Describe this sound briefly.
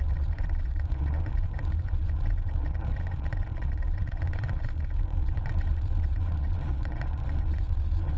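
Steady low rumble of wind buffeting a bike-mounted GoPro's microphone, with road vibration from a moving cyclocross bike.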